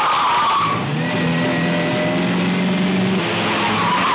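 Renault 16 engine running hard while its tyres squeal through a turn. The squeal is heard in the first second and again near the end.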